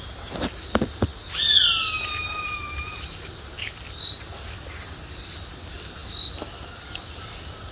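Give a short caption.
Fiery-billed aracaris calling: short high notes repeated at an even, slow pace.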